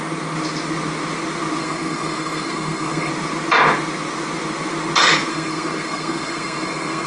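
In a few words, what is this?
cookware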